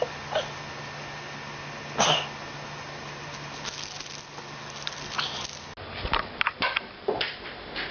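A cat giving short, bark-like calls: three brief ones, the loudest about one and a half seconds in. After a cut, a string of short knocks and clicks.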